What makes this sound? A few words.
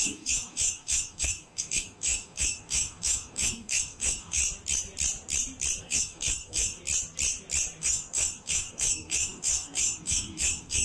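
animals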